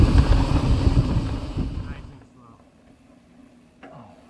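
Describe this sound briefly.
Mountain bike rolling fast over rock, with heavy wind buffeting on a helmet-mounted camera and the bike rattling over the bumps.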